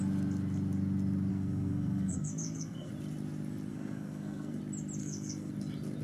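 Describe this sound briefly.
Small songbird chirping.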